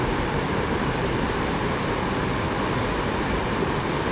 醒心橋, Tianfu, Sanxia Dist. - Stream
The sound of water, Stream, Stone
Zoom H4n +Rode NT4